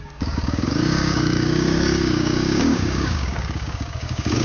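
Motorcycle engine running under throttle. It comes in abruptly about half a second in, holds a fairly steady note, eases off briefly near the end and picks up again.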